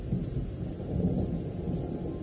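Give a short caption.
Thunder rumbling over rain: a faint steady rain hiss.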